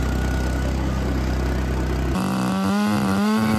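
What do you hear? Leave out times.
Small petrol power-weeder engines running under load as their tines churn soil, heard in a string of short clips, so the engine note jumps in pitch several times.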